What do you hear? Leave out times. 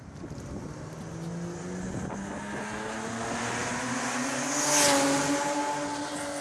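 Porsche 911SC's air-cooled flat-six accelerating hard past under a concrete overpass.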